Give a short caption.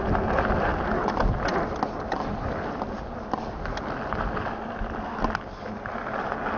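Lankeleisi X3000 1000 W e-bike rolling over a gravel pump track: a steady tyre rumble on the gravel, broken by many sharp clicks and rattles from the bike as it goes over the bumps.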